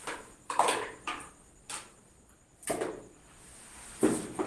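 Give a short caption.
Irregular knocks, clatter and rustling from objects being handled.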